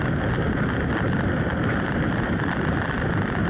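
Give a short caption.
Steady wind rush over the microphone of a camera on a moving motorcycle, with the motorcycle's engine and tyre noise beneath it and faint rises and falls in engine pitch.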